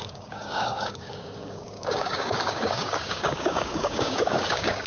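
Hooked yellowtail kingfish thrashing at the surface beside the boat: irregular splashing that starts about two seconds in.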